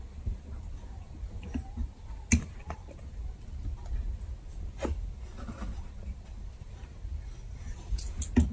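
Chihuahua puppies mouthing and chewing toys on carpet: soft scuffling and chewing, with a few sharp clicks, the loudest near the end.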